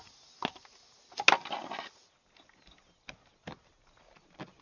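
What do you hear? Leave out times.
Car tyre rolling onto a wooden board studded with nails, with sharp wooden cracks and snaps as the board and nails take the weight.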